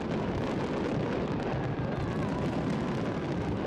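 Fireworks display: a dense, unbroken run of bangs and crackles.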